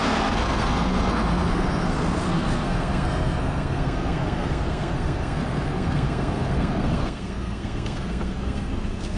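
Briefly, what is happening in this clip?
Steady road and engine noise of a vehicle driving, heard from inside the cab.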